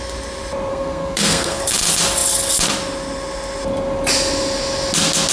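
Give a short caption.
MIG welder arc crackling as a steel hinge plate is welded into thin sheet metal.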